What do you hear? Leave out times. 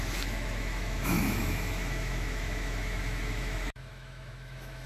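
Steady low mechanical hum from a running motor.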